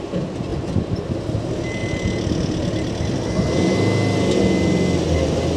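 Safari vehicle's engine running as it drives, growing louder about three and a half seconds in. A steady high-pitched tone joins about one and a half seconds in and breaks off briefly a few times.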